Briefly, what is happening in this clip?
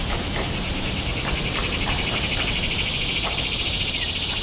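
Nature ambience: a steady high-pitched insect chorus.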